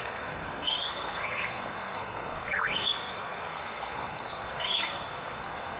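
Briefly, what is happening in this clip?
A steady, high, rapidly pulsing trill that sounds like insects runs throughout.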